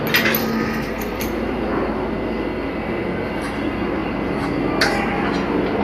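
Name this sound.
fork on plate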